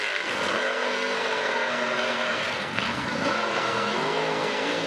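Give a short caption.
The 2600-horsepower 'Big Guns' mega mud truck's engine revving hard, its pitch surging up and down over and over as the truck churns through a mud pit, with the rush of tires throwing mud and water.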